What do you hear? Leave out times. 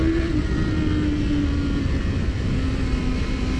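Suzuki GSX-R600 inline-four sportbike engine and exhaust under way.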